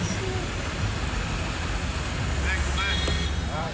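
Low, steady rumble of vehicle engines at a roadside, from idling and passing traffic including a semi truck, with faint voices over it.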